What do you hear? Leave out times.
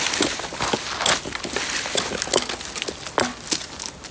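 Rustling and footsteps on the forest floor.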